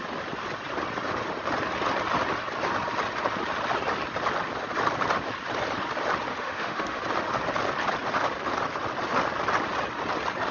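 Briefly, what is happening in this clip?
Express passenger train coach running at speed on the rails, heard from the open doorway: a steady rush of wheel-on-track noise and passing air.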